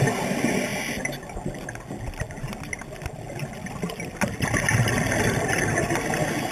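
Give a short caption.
Scuba diver breathing underwater through a regulator.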